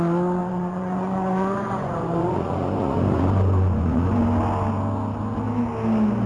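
Engines of rear-wheel-drive banger racing cars running hard through a bend. One engine note drops away about two seconds in as a car passes, and another climbs near the end as the next cars come through.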